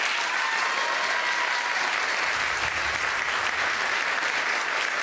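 Audience and cast applauding: loud, steady clapping that breaks out all at once.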